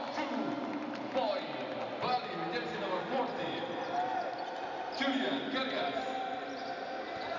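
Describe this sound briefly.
Live basketball game sound: a ball bouncing on a hardwood court, with many voices calling out across the hall.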